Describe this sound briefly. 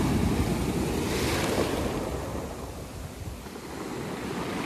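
Sea waves washing onto the shore.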